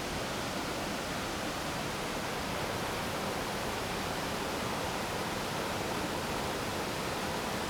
十分瀑布, New Taipei City - Waterfall
New Taipei City, Pingxi District, 13 November 2012